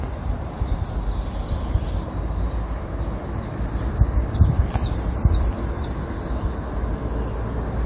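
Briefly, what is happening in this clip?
Small birds chirping in short, falling notes, in a few bursts.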